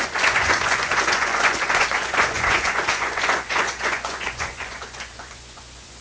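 Audience applauding. The clapping thins out and stops about five seconds in.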